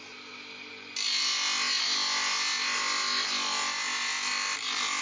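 Power grinder's abrasive wheel spinning with a steady motor hum. About a second in, a wooden golok sheath blank is pressed against the wheel and loud, steady grinding of the wood begins as the sheath is shaped.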